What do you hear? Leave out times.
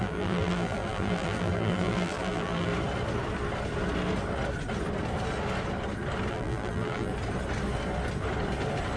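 Shay SL-31 geared steam locomotive running.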